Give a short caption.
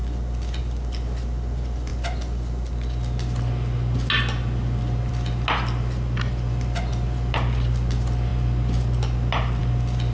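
Balsamic vinegar at a full boil in a wide sauté pan, reducing down: scattered pops and clicks over a steady low hum, with a faint whine that comes and goes.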